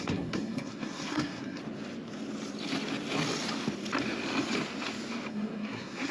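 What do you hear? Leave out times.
Orange plastic drain pipe being forced by hand into the rubber-sealed socket of a fitting without lubricant, scraping with several sharp knocks of plastic on plastic as the stiff push-fit joint goes together.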